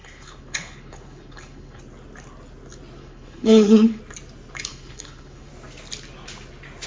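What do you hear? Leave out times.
Close-miked mouth sounds of someone eating cauliflower-crust pizza and chicken wings: chewing and biting, with scattered sharp wet clicks.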